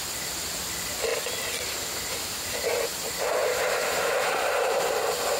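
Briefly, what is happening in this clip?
Insects, crickets or similar, singing steadily in two continuous high-pitched tones, with a fainter pulsing chirp beneath.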